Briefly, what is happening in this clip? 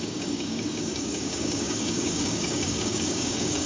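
Plastic straw making machine running with a steady hiss and hum that grows louder.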